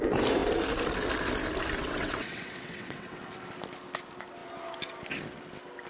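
Old, chunky engine oil pouring out of an upturned Jeep 4.0L inline-six block into a drain pan: a gush for about two seconds, then dwindling to a trickle and scattered drips. The chunky oil is a sign of a badly neglected engine.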